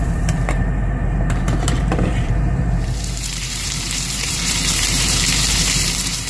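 Water bubbling in a pot with a few light clicks, then battered chicken pieces frying in oil in a pan: a loud, steady sizzle from about halfway that cuts off abruptly just before the end.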